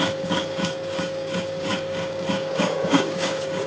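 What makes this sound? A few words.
hide scraping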